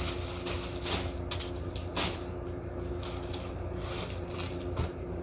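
Clear plastic poly bag crinkling and rustling in short bursts as clothing is handled and pulled out of it, over a steady low hum.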